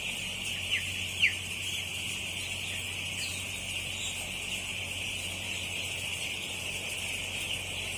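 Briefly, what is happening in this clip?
A large flock of nine-day-old broiler chicks peeping together: a dense, continuous high-pitched chorus of overlapping cheeps, over a steady low hum.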